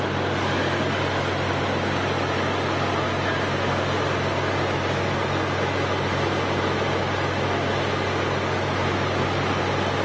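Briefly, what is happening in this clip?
Truck-mounted borewell drilling rig running steadily under load while drilling, a loud continuous engine hum and machine noise, with slurry flushing out of the borehole around the turning drill rod.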